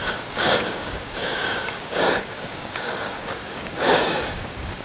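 A runner breathing hard, with a breath about once a second, while catching his breath between running intervals.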